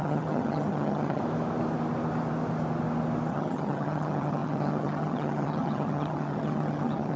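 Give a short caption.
A steady low engine drone carrying two held low tones, heard from afar, with a few faint high chirps over it.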